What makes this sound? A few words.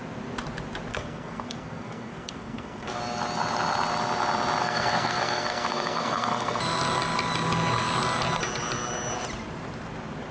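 immersion blender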